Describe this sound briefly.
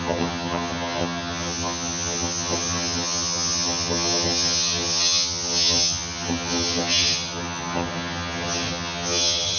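Long passenger train hauled by an electric locomotive running through a station.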